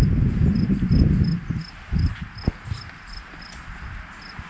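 Crickets chirping steadily, two or three short high chirps a second. Under them is a low, uneven rumble of wind on the microphone, loudest in the first two seconds and then dying down.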